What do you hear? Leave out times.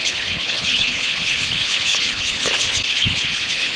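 A large flock of budgerigars chattering: a dense, steady high twittering with single sharper chirps standing out here and there.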